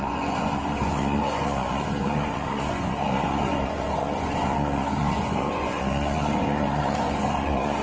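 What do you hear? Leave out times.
Speedboat engine running steadily at high speed, with the rush of water from the wake.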